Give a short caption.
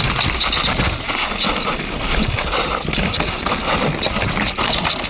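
Mountain bike rolling fast down a rocky trail: tyres crunching over rocks and loose stone, with frequent sharp clicks and knocks from the bike rattling over the rough ground, over a low wind rumble on the microphone.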